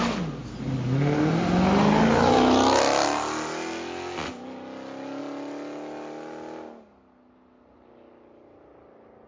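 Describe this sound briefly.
Dodge Challenger SRT 392's 6.4-litre HEMI V8, straight-piped with 4-inch quad tips, making a loud full-throttle pull from a standstill.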